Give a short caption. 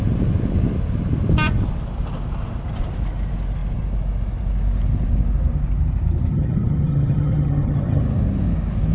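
Range Rover Sport and Jeep Grand Cherokee engines revving as the SUVs plough through a muddy water crossing, with water splashing and surging around the wheels.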